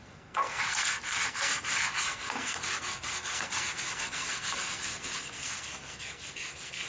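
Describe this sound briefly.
Hands working plastic Range Rover Classic center console parts on a wooden workbench.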